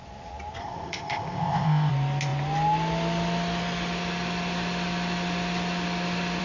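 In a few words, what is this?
desk fan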